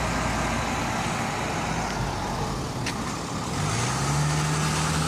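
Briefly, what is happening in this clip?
City street traffic noise.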